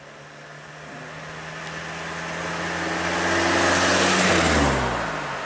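Eicher lorry driving past, its engine growing steadily louder as it approaches, then falling in pitch as it goes by. The sound cuts off suddenly about a second before the end.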